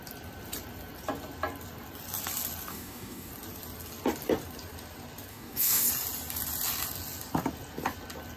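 Salmon fillets being set with a spatula into a stainless steel pan of simmering vegetables in soy sauce. Sharp clinks of the utensil against the pan come in three pairs, the loudest about four seconds in, and a brief sizzle rises about five and a half seconds in as the fish meets the hot liquid.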